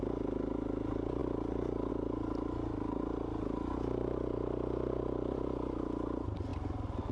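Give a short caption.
Suzuki DR-Z400S single-cylinder four-stroke engine running steadily as the bike is ridden along a dirt trail.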